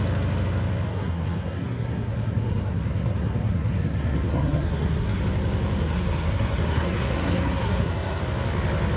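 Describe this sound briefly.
An aircraft engine running steadily, loud and even.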